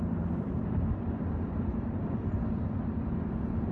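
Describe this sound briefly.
Steady engine and road noise inside a moving car's cabin: a low, even hum under a constant rush.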